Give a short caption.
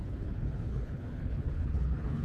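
City street traffic noise: a steady low hum of vehicles.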